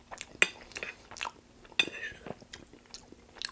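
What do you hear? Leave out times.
Close-miked chewing of tender Salisbury steak in onion gravy: irregular wet mouth clicks and smacks.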